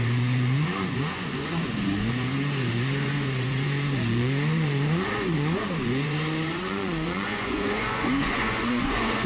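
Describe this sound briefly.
Yamaha WaveBlaster 701 jet ski's two-stroke twin engine, revving up and down over and over, with two stretches held steady at high revs, under rushing water spray and wind noise.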